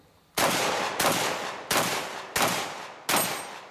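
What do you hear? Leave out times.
Mossberg 930 JM Pro 12-gauge semi-automatic shotgun fired rapidly.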